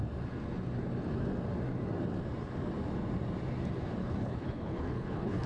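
Steady low rumble of road and wind noise from a car driving along.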